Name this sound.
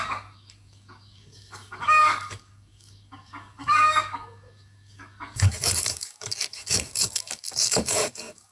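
chicken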